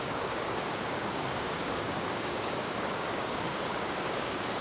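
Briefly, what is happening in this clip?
Steady rushing hiss of water with no pauses; its upper tone shifts a little several times.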